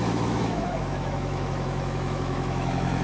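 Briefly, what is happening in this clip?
Diesel engine of a LiuGong backhoe loader running as the machine works, its note stepping up and down several times as it takes load, with a few sharp knocks.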